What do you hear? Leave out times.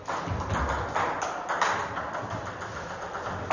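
Table tennis balls clicking off the rackets and the table in fast rallies, many sharp ticks in quick succession, with a couple of short high squeaks.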